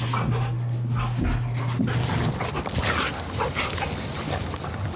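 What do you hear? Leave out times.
A retired greyhound and a Labrador retriever mix play-fighting.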